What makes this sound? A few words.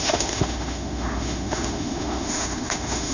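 footsteps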